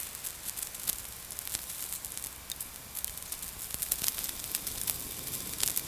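Gas burner flame playing on a burning plywood panel coated with intumescent paints: a quiet, steady hiss and low rumble of the flame with scattered crackles and pops from the charring wood and coating.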